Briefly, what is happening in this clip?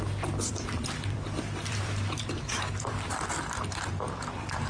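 Close-up eating sounds of a person biting into pink-coated strawberries and chewing: many small, sharp, crisp clicks and crunches scattered throughout.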